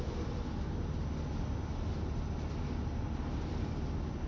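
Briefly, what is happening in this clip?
Feed mill load-out machinery running with a steady drone and low hum.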